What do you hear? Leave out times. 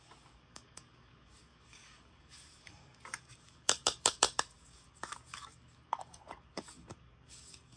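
Hard plastic toy figure and capsule being handled: light clicks and taps.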